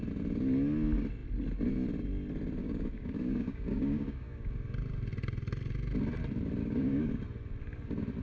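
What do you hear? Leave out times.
2007 Yamaha YZ250's two-stroke single-cylinder engine being ridden hard, its pitch repeatedly rising and falling with throttle and gear changes, over a steady rushing noise with clatter.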